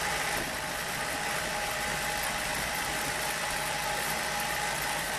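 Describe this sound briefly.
Compact tractor's engine running as it drives along.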